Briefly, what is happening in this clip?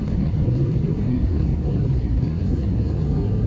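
Airbus A320 cabin noise in flight, heard from a window seat over the wing.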